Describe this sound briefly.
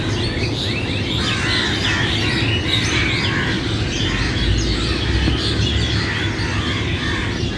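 A dense chorus of many birds in the trees, chirping and twittering at once with no break, over a steady low hum.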